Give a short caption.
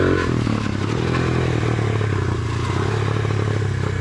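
Dirt bike engines revving up and down with the throttle as the bikes ride round a motocross track.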